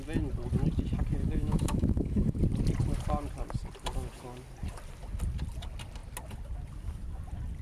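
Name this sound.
wind noise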